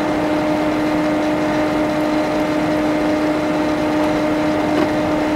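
A faint, steady hum made of two constant tones over a soft room hiss, with no distinct events.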